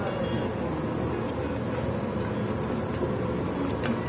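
Steady background rumble of a busy commercial kitchen, with indistinct voices mixed in.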